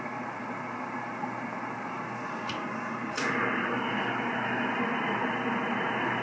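Shortwave receiver hiss from an ICOM IC-7410 transceiver tuned in sideband on the 10-metre band, as its dial is turned between stations. A short click about three seconds in, after which the hiss is louder.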